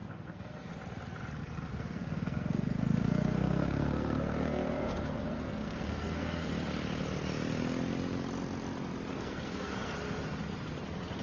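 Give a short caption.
A stream of motor scooters riding past one after another, their engines swelling and fading with each pass and gliding in pitch as they go by.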